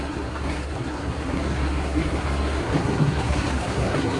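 Small fishing boat under way across a lake: water rushing and trickling along the hull over a low, steady motor hum.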